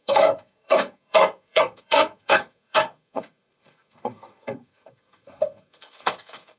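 Quick series of sharp knocks on the wooden boards of a barn frame, about two and a half a second, then a few fainter knocks and one last loud knock near the end.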